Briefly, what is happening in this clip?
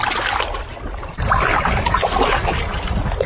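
Canoes being paddled on a choppy lake.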